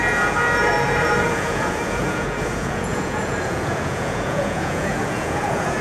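A vehicle horn sounds one steady blast of about a second and a half near the start, over continuous street traffic noise.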